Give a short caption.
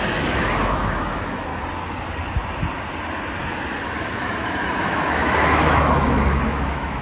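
Road traffic passing by.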